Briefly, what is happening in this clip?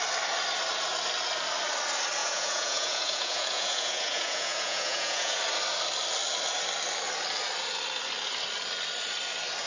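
Steady, loud rush of compressed air and render from the spray gun of a PFT Ritmo L plastering machine as it sprays a coat of Monorex render onto a wall.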